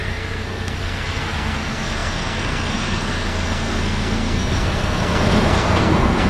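Honda Elysion minivan's engine idling steadily just after being started on fresh oil following an oil change, growing a little louder near the end.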